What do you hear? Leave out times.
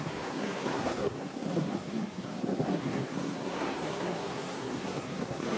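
Typhoon-force wind blowing in strong gusts, with driving rain, buffeting the microphone. It is a dense, loud rush that keeps swelling and easing.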